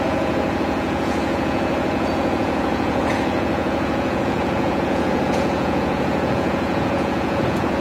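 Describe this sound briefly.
A steady mechanical hum made of several held tones, unchanging in level, with a few faint clicks now and then.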